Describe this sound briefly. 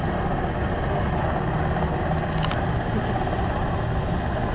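Lockheed P-3C Orion's four turboprop engines running with a loud, steady drone while the aircraft is on the ground before takeoff.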